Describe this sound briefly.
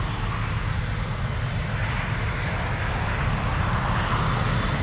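Case IH 9120 Axial-Flow combine harvester running steadily under load while cutting wheat: a constant low diesel engine drone with a rushing hiss of threshing and crop that swells and fades a few times.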